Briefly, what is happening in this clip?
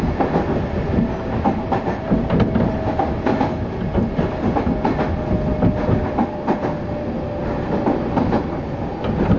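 Running sound heard aboard a Kintetsu 6600 series field-chopper electric train in motion.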